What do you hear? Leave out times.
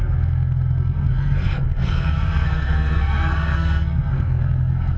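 A motor vehicle running, with a loud, steady low rumble throughout.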